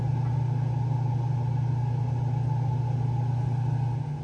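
A steady low hum that holds unchanged throughout.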